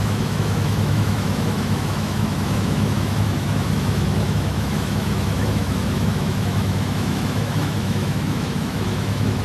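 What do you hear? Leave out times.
Tour boat's engine running steadily, a low hum beneath a constant rush of wind and churning water from the wake.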